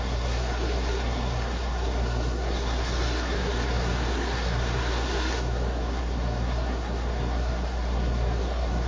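Laguna bandsaw running steadily while resawing a wooden board, a constant low motor hum under an even cutting hiss that eases slightly about five seconds in.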